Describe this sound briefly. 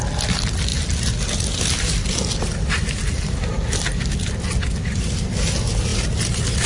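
Crunching and rustling of dry forest-floor litter underfoot and in the hands, a steady scatter of small crackles.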